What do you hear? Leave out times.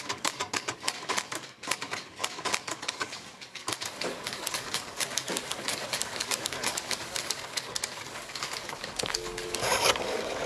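A rotary desk telephone being dialed: a short burst of dial tone.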